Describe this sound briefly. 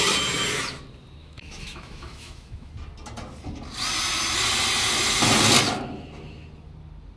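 Power drill driving screws in two runs.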